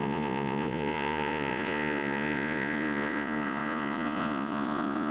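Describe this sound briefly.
A vehicle engine running steadily at an even pace, the running sound for a tracked Bren gun carrier model on the move.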